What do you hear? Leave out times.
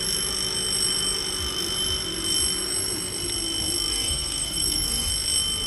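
Level crossing's electric warning bell ringing continuously as a steady, high, alarm-like ring, over a constant low rumble.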